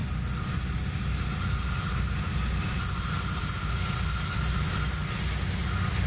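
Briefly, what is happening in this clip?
Diesel-electric freight locomotives approaching and passing close by.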